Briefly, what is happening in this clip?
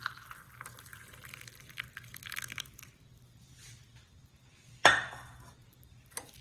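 Milky tea being poured from a pan through a metal mesh strainer into a mug, in two stretches of pouring.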